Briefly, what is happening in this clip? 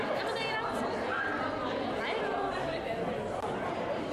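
A few short dog barks and yips over the steady chatter of a crowd of people.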